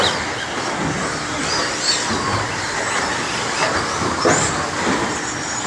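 1/10-scale radio-controlled race trucks running around the track: a steady hiss of motors and tyres, with a few brief high whines as trucks accelerate.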